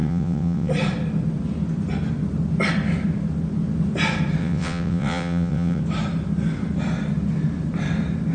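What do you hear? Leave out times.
A man breathing hard from exertion during dips and pull-ups.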